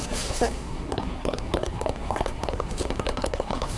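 Fingers handling a paperback book: irregular taps, scratches and crinkles on its cover and pages, growing busier toward the end.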